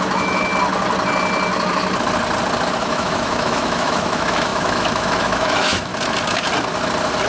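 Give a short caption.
Tow truck engine running steadily.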